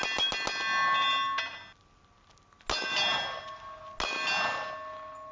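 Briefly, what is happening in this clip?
A Glock 17 9 mm pistol bump-fired at steel plates.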